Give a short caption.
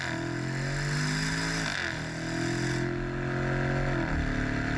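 BMW 550i V8 through a Meisterschaft aftermarket exhaust, accelerating hard in two runs. The pitch climbs through each gear and drops at every upshift, with a brief quiet lift-off before each run.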